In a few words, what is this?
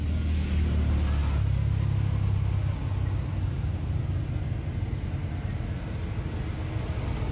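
motor vehicle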